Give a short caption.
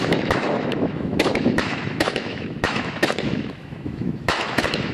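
Fireworks going off.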